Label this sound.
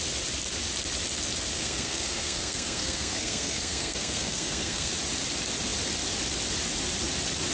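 footsteps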